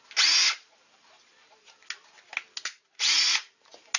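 DeWalt DCD780M2 18 V cordless drill/driver triggered twice in short bursts, its motor whirring briefly up to speed and winding straight back down each time, about three seconds apart. A few light clicks of handling come between the two runs.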